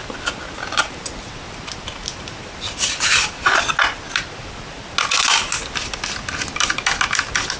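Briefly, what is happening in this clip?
Small screws being turned into an SSD's metal mounting bracket with a hand screwdriver.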